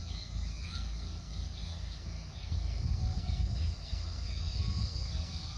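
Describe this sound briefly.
Birds calling in open farmland.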